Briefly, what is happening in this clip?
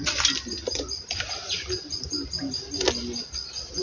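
Scattered light clicks and taps of hands working in a plastic bowl and dropping pieces of dried fish into a pot of soup, over a steady, high, pulsing chirp in the background.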